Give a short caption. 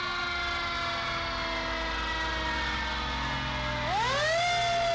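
Fire truck sirens wailing as the trucks pass: a siren slowly winding down in pitch.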